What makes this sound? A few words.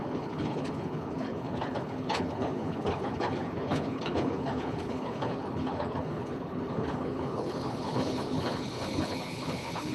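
steam train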